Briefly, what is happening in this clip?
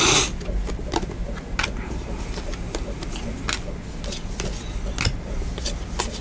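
Football trading cards being flipped through by hand, one after another: light card-stock slides and clicks.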